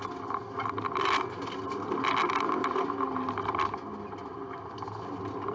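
Subaru Impreza rally car's flat-four engine heard from inside the cabin, its revs rising and falling as it is driven hard through a run of bends. Short, loud bursts of noise break in several times, about a second and a half, two and three and a half seconds in.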